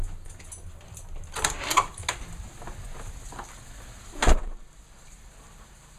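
A house door being opened, with handling and scraping noises, then one sharp, loud bang about four and a half seconds in.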